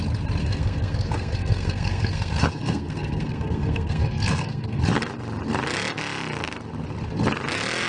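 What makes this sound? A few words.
car exhaust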